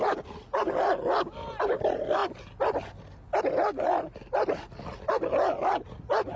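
A large dog barking in rapid, repeated barks, about three a second, without pause: protective warning barks at a stranger reaching for the car door.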